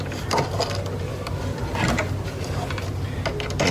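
Light knocks and clicks of wooden instrument parts being handled and pressed into place, two clear ones about half a second and two seconds in, with fainter ticks near the end, over a low steady hum.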